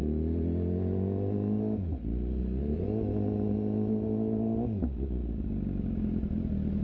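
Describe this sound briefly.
BMW S1000RR inline-four sport bike engine running under the rider, heard through its exhaust.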